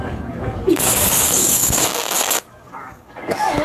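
Aerosol can of party string sprayed in one long burst of about a second and a half, a loud hiss that cuts off suddenly; the cold string lands on the phone.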